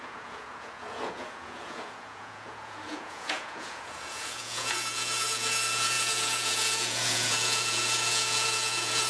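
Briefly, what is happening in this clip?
Bandsaw cutting a cedar strip along a marked curve.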